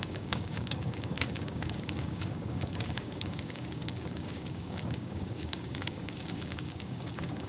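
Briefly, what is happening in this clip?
Split wood logs burning in a fireplace: a faint low rush of flame under frequent, irregular sharp crackles and pops from the burning wood.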